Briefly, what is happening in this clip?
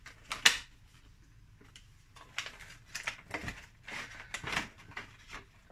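Clear plastic strawberry punnet crackling and clicking as strawberries are lifted out by hand and set down on newspaper. The clicks come irregularly.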